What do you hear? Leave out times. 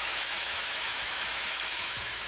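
Pork pieces frying in hot vegetable oil in a pot on high heat: a steady sizzle as the meat browns.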